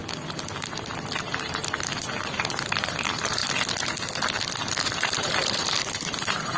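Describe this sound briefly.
Phuchka puris deep-frying in hot oil in a kadai.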